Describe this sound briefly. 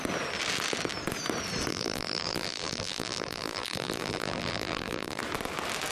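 Mass New Year's fireworks.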